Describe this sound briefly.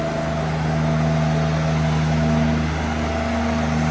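Traffic on a busy city avenue: a steady low hum of cars and other vehicles going by, swelling and easing gently as they pass.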